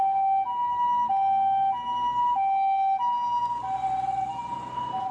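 Japanese ambulance's two-tone siren, a high and a low note taking turns about every two-thirds of a second, with faint traffic rumble beneath; it cuts off suddenly near the end.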